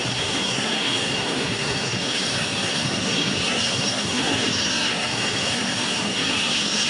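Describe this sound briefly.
Dassault Falcon 50's Honeywell TFE731 turbofan engines running steadily on the ground: a constant jet rush with a high whine.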